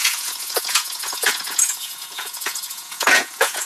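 Hand tools and metal parts clicking and clinking during work on a heavy truck's axle and brakes, with one sharp metallic knock about three seconds in. The sound is thin, with little low end.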